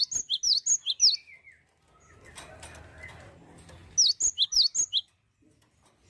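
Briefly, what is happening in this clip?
Cinereous tit (gelatik batu) singing.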